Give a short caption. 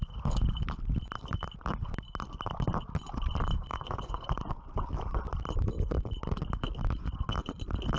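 Hunting dogs wrestling a wild boar in shallow muddy water: constant rapid knocking, thudding, scuffing and splashing close up.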